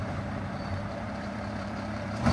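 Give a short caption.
Mack LEU garbage truck with a Bridgeport Ranger automated side-loader body: its engine runs steadily as the arm dumps a cart and the truck moves along the street.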